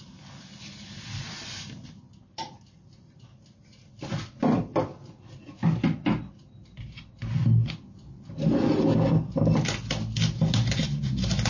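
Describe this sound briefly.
Small packets being torn open and crinkled while sugar is poured into a plastic mixing bowl, with rustling and a few sharp knocks from handling.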